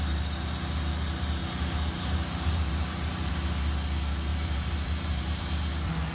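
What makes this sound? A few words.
water jetter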